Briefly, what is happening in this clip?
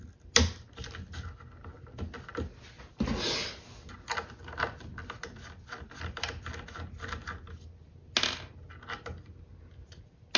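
Irregular clicks, taps and knocks of hand tools and small metal and plastic parts being handled while an X-Carve CNC machine is taken apart.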